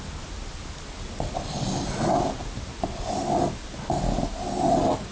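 Pencil lead of a drawing compass scratching across drawing paper as arcs are swung: three raspy strokes of about a second each, each starting with a small click.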